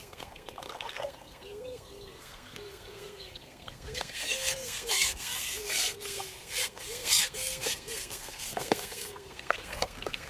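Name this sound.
fish splashing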